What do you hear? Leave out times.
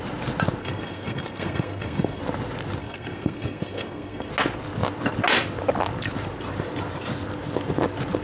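Close-miked eating by hand: chewing and mouth sounds as rice and side dishes are eaten, with small clicks of fingers against the plate.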